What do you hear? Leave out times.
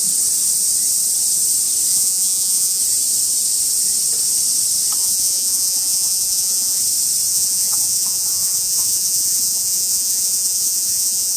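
Steady, high-pitched chorus of summer cicadas shrilling without a break, with a few faint ticks and rustles beneath it.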